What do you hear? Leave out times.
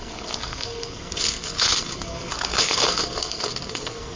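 Foil wrapper of a 2013 Topps Series 1 jumbo pack of baseball cards being torn open and crinkled, in a few short bursts.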